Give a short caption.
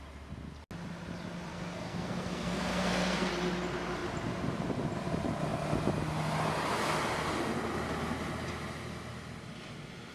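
Heavy diesel trucks driving past one after another with tyre noise: first a Hino 500 dump truck with a steady low engine hum.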